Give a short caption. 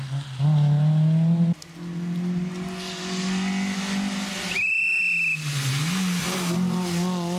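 Honda Civic rally car's four-cylinder engine revving hard, climbing and dropping through gear changes as it accelerates along the stage.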